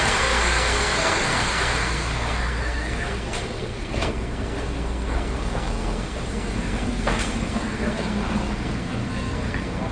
Taipei, Taiwan - in the market
31 October, 19:26